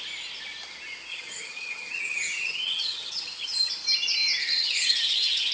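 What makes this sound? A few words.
songbird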